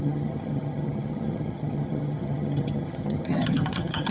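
Computer keyboard typing: a quick run of keystroke clicks begins about three and a half seconds in, after a faint steady low hum.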